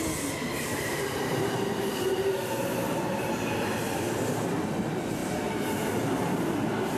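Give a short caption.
JR East E233-1000 series electric train pulling into the platform and slowing to a stop. Its traction motors whine in several tones that fall in pitch as it brakes, and its wheels click over rail joints.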